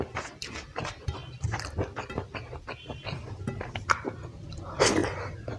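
Close-miked wet eating sounds: fingers squelching and pressing rice into curry gravy on a steel plate, mixed with mouth chewing and smacking. There are many small sticky clicks, and one louder, longer wet noise about four and a half seconds in.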